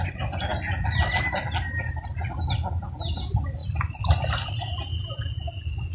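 Domestic chickens clucking faintly, with one long drawn-out call about three and a half seconds in, over a steady low rumble. A brief sharp sound comes near the end.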